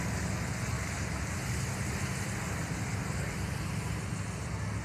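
Steady car noise heard from inside the vehicle on wet roads: a low engine-and-road rumble under an even hiss.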